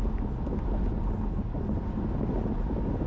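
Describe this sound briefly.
Steady road and engine noise of a car being driven, heard from inside the cabin: a continuous low rumble with a faint steady hum.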